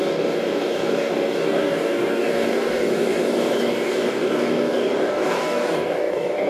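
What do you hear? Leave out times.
A scale RC Mercedes-Benz tipper truck's sound module plays a diesel truck engine running steadily through a small speaker.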